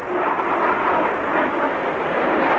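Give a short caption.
Jet engine noise from an F-15: a steady whine slowly falling in pitch.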